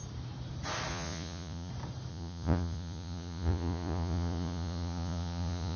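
Rear-loader garbage truck's diesel engine idling steadily, with a short burst of air hiss about half a second in. Two sharp clunks follow around two and a half and three and a half seconds in as a wheeled plastic recycling cart is handled.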